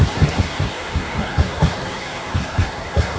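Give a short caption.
PKP Intercity ED160 (Stadler FLIRT) electric multiple unit pulling away past the platform.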